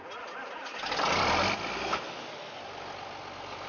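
John Deere 4640 tractor's diesel engine starting: it cranks, catches about a second in with a loud surge, then settles to a steady idle.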